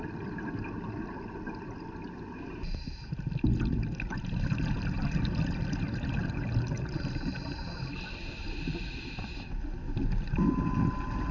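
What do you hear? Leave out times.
Underwater sound picked up by a diver's camera: a steady low rumbling water noise.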